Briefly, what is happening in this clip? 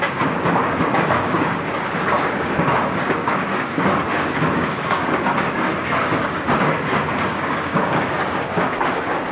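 Heavy downpour with large hail: a dense, steady clatter of hailstones and rain pelting roofs and ground.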